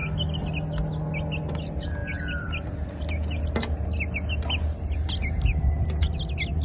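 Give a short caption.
Birds chirping.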